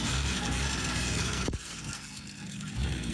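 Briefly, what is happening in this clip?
Backpack brush cutter's small engine running as it cuts grass, its pitch rising and falling as the throttle is worked.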